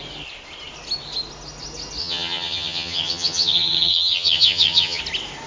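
A bird singing: chirps that build to a rapid trill of short, repeated notes in the second half, over a low steady hum.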